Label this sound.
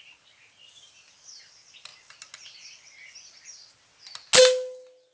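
air rifle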